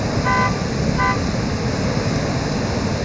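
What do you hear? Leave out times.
Steady rushing hiss of water shooting from a sheared fire hydrant, with short beeps in groups of two or three sounding several times over it.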